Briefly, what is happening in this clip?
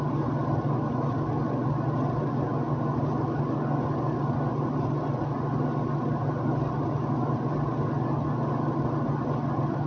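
Steady, unchanging mechanical hum with a strong low drone and a fainter higher whine.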